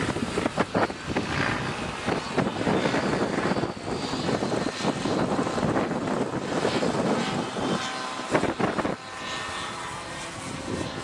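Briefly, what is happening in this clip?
Electric motor and propeller of a 59-inch Samson II model biplane whining.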